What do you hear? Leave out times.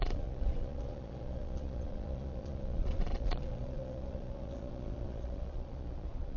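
Car driving, heard from inside the cabin: a steady low rumble of engine and road.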